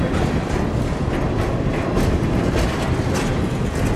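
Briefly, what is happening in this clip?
Double-stack intermodal freight train passing close by: a steady rumble of steel wheels on rail, with irregular clicks and clanks.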